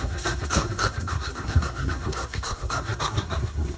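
Alcohol-soaked baby wipe rubbed briskly back and forth over a Retina MacBook Pro screen, a rhythmic swishing of about three strokes a second, as the last of the stained anti-glare coating is wiped off.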